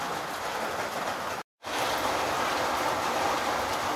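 Raw banana slices deep-frying in hot oil in a steel kadai over a wood fire, a steady sizzle that breaks off briefly about one and a half seconds in.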